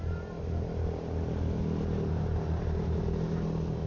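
A small engine running steadily nearby with a low, pulsing hum that grows a little louder in the middle.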